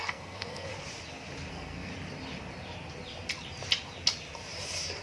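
Close-up eating sounds: a few short, sharp mouth smacks and clicks, three of them in quick succession near the end, as a man eats from a spoon, over a steady low background noise.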